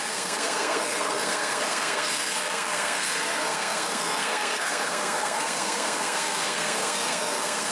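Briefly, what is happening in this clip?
Oxy torch flame hissing steadily as it heats a steel axle collar to red hot for a shrink fit onto the half shaft.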